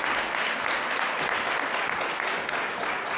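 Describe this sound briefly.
Audience applauding.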